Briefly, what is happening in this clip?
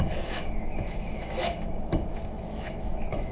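Putty knife scraping across drywall as spackle is worked flush into a nail hole.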